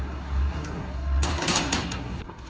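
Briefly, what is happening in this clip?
Metal hand tool knocking and clicking against an inline diesel injection pump held in a vise.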